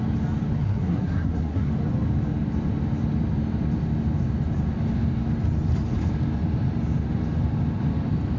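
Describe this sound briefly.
Steady cabin noise of a coach bus cruising on an expressway: a continuous low engine drone and tyre rumble with a constant low hum, unchanging throughout.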